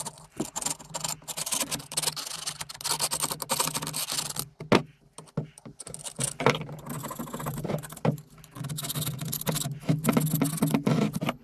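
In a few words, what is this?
paint scraper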